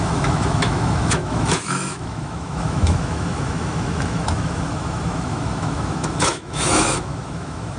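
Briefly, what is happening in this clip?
Electric furnace's blower running steadily with the heat strips on, broken by several sharp metal clicks and knocks as the cover plate and tools are handled.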